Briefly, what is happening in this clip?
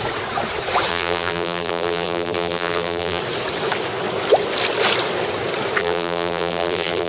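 Sea water washing and sloshing around sea kayaks in choppy water, with scattered splashes from paddle strokes.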